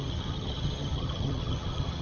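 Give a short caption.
Crickets chirping.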